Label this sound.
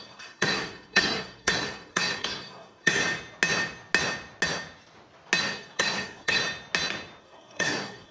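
hammer and anvil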